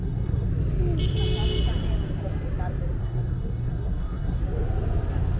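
Steady low rumble of riding a Onewheel over paving, with passers-by talking around it. About half a second in, a brief high-pitched tone cuts through.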